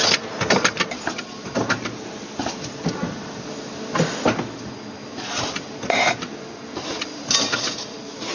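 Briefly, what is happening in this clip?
Automated metal-forming machinery making car air-conditioning condenser parts: presses and strip-feed rollers running with a rapid, irregular series of clicks and knocks.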